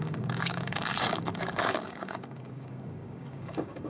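Crinkling and rustling of trading cards and a foil pack wrapper being handled, in a run of sharp bursts over the first couple of seconds that then dies down.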